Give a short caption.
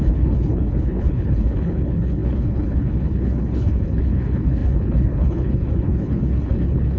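Car cabin noise while driving on a city street: a steady low rumble of engine and tyres on the road, heard from inside the car.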